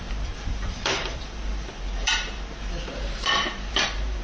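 Sharp clinks of tableware: a ceramic soup spoon against a ceramic soup cup and a small glass condiment bottle being handled, about five clinks spaced roughly a second apart.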